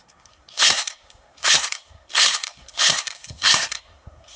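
M4-style electric airsoft rifle (AEG) firing six shots, each a sharp snap with a brief mechanical clatter, spaced a little under a second apart.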